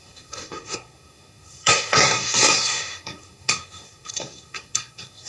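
Stainless steel box grater clattering against a ceramic plate as it is handled and set down: a loud rattle about one and a half seconds in, lasting a little over a second, then a string of lighter, uneven taps and knocks.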